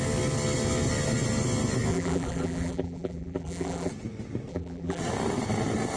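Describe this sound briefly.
Drag-racing motorcycle engine revving hard, its pitch sweeping up and down.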